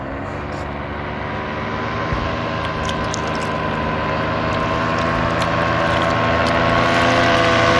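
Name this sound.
paramotor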